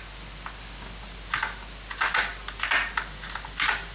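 Keys on a Commodore SX-64's detachable keyboard pressed one at a time: about five faint clicks spread over the few seconds.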